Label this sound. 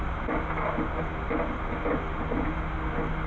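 handling noise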